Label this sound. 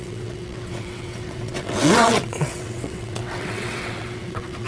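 zipper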